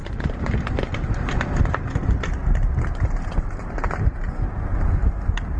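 Van driving along a rough dirt track, with a steady low rumble from the ride and the wind, and scattered sharp cracks and knocks.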